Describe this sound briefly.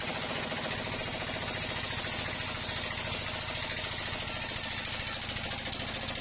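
Band sawmill running steadily while a log is fed through its blade, a continuous machine noise with a fast, even chatter underneath.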